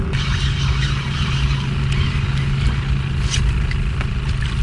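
Steady low hum of a boat motor running, over a low rumble, with scattered small clicks.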